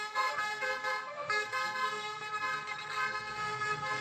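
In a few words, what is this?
bus horn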